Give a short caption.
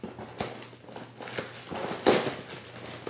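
Parcel packaging rustling and crinkling as it is handled and opened by hand. Irregular rustles with several sharper crackles.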